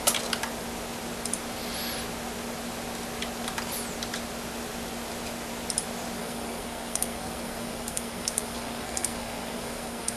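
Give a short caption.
Typing on a computer keyboard.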